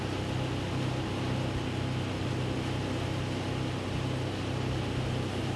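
Motorboat engine running steadily with the boat under way, a constant low hum under a steady rush of wind and water noise.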